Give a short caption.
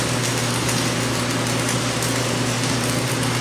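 Steady crackle and hiss of a DC stick-welding arc from a Forney Easy Weld 180 ST, burning a 7018 electrode along a fillet weld, with a steady low hum underneath.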